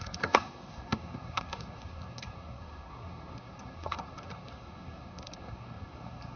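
Light clicks and taps of a hand screwdriver on the Torx security screws and plastic housing of an idle air control valve as it is screwed down: a quick cluster in the first second, then a few scattered clicks.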